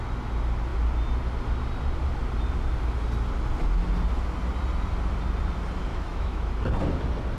Kaunas, Lithuania, morning town
microphones in the open window of hotel. morning in the town